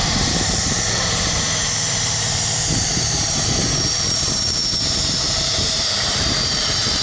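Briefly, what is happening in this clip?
Modified diesel pulling tractor running flat out while dragging a weight sled, a heavy steady engine note under a high whine that slowly falls in pitch as the load builds.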